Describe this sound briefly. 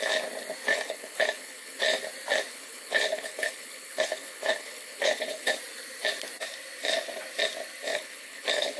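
Cotswold Heritage model beam steam engine running slowly on live steam.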